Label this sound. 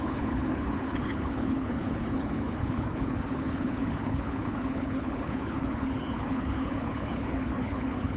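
vehicle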